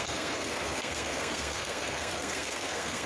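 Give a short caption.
Steady heavy rain falling on a garden and wet paving, with many close drops ticking against the constant hiss.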